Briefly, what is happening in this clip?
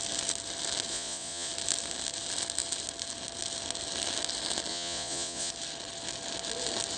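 Stick-welding arc from a 1/8-inch 7018 electrode run at about 120 amps.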